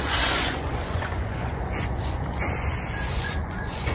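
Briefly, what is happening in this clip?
Aerosol spray paint can, fitted with a blue cap, hissing on and off as a thin yellow outline is sprayed.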